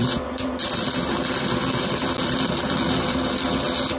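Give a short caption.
Stick-welding arc from a small 120 A inverter arc welder burning a rod along a bead.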